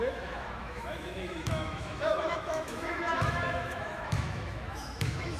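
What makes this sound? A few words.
basketball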